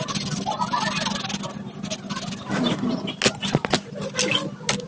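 Marker tip scratching across paper for about two seconds as it colours, followed by a few sharp taps and clicks.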